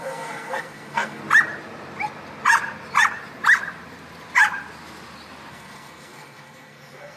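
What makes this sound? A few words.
dog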